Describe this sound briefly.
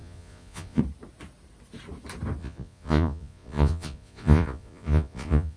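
Figure and base being fitted together: about eight irregular knocks and taps as the Godzilla figure's feet are pressed and adjusted onto its base on a wooden desk top.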